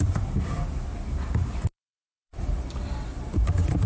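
Computer keyboard typing: scattered keystroke clicks over a low steady hum, with the sound cutting out to dead silence for about half a second midway.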